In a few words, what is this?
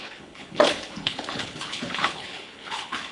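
footsteps in water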